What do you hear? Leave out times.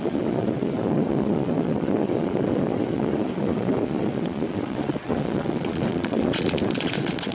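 Small firecrackers going off.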